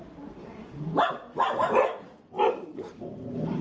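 A dog barking, a few loud barks in quick succession between about one and three seconds in.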